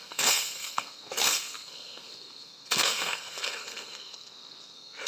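Machete chopping through tall grass and brush: five sharp swishing cuts, about a second apart at first, then with longer gaps.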